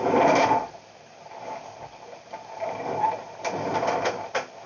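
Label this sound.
clay scraping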